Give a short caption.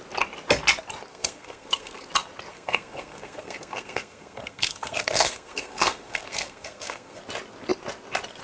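A person chewing crispy fried food with a full mouth, close to the microphone: steady chewing with many sharp crunches at irregular intervals and a few louder bursts.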